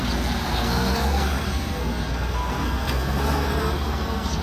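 Heavy diesel engine of a cab-over dump truck running with a deep, steady rumble.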